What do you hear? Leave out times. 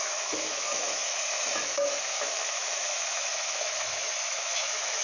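Chopped green tomatoes sizzling as they fry in oil in an aluminium pot while a metal ladle stirs them.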